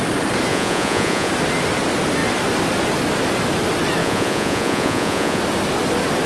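Loud, steady roar of Niagara Falls whitewater crashing and churning over rocks at the base of the falls.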